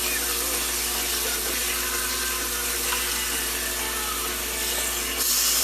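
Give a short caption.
Kitchen tap running steadily into a sink.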